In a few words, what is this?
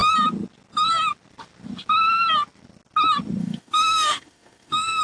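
kitten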